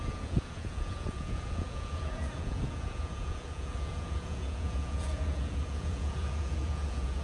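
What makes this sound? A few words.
jet airliner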